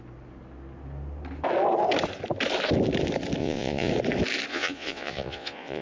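Electric unicycle riding over rough ground: dense crackling and crunching with many sharp clicks from the tyre on gravel. It starts about one and a half seconds in, after a low hum.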